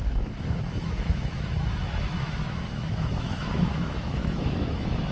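Airbus A319 airliner's jet engines running as it rolls along the runway: a deep, steady rumble under a broad hiss that swells a little toward the end.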